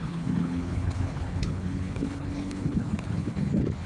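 Low, steady engine hum of a car running close by, its pitch holding with small steps, and a dull thump near the end.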